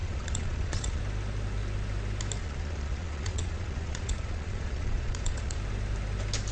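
Irregular clicks of a computer mouse and keyboard, over a steady low electrical hum. The clicks come as lines are picked with the AutoCAD Trim command.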